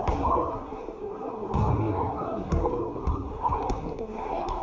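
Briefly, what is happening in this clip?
Rubber playground balls bouncing and thudding on a hardwood gym floor, a dozen or so irregular impacts, with voices calling out throughout.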